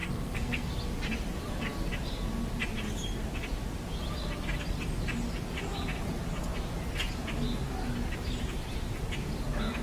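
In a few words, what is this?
songbird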